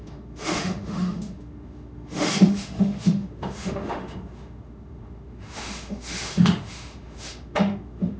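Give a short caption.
Hand rabbet plane cutting a rabbet along a wooden frame strip: a run of short, quick strokes, each a brief rasping hiss as the blade takes a shaving, some coming several in a row.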